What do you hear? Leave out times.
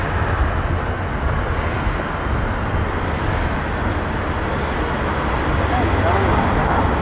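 City street ambience.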